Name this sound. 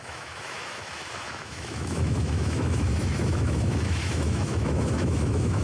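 wind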